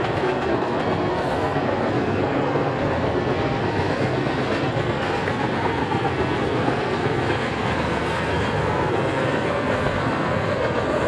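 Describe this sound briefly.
Freight train of tank cars rolling steadily past: continuous steel wheel-on-rail noise from the passing cars.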